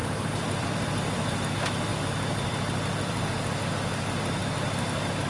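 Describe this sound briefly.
Pickup truck engine idling steadily, an even low drone.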